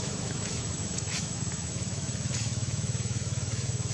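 An engine running steadily with a fast, even pulse, with a thin, steady high-pitched tone above it.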